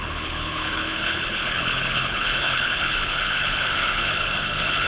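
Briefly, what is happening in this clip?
Go-kart motor running at speed through a lap, heard from a camera mounted on the kart.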